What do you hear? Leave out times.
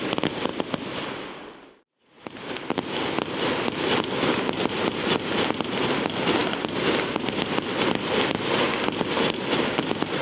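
Aerial fireworks display going off continuously.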